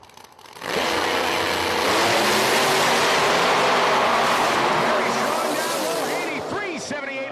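Two radial-tire drag cars, one of them a nitrous-boosted 2016 Camaro, launching together at full throttle. The sound starts suddenly about a second in, stays loud for several seconds, then fades as the cars run away down the track.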